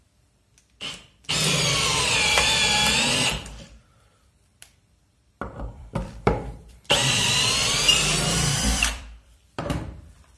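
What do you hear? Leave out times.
Milwaukee M18 cordless drills.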